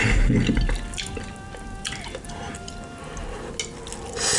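Fingers dipping a piece of corn on the cob into a bowl of melted garlic butter sauce, with the sauce dripping, then a bite into the buttered corn near the end.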